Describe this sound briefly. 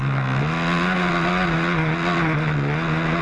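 Motocross dirt bike engine heard up close from on the bike, revving up and down as the rider works the throttle around the track.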